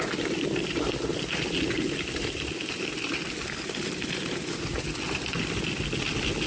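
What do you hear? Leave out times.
Mountain bike rolling along a wet, muddy trail: a steady wet tyre hiss and splash with many small rattles and clicks.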